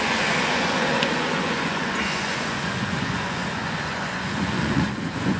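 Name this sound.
traffic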